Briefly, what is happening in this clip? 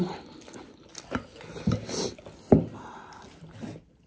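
Close-up eating sounds: chewing a mouthful of chicken biryani, with a few short clicks of a plastic spoon against the plate.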